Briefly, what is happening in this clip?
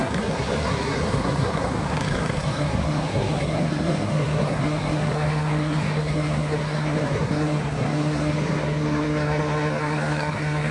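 Several helicopters flying low, their rotors and engines running in a loud, steady drone.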